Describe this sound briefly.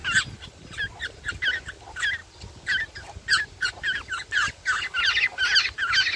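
Young black-naped orioles begging.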